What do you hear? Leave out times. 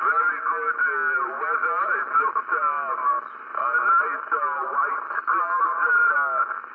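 A man's voice coming through the speaker of a Yaesu FT-840 HF transceiver as a received signal, talking steadily. It has the thin, narrow tone of shortwave radio, with no bass or treble.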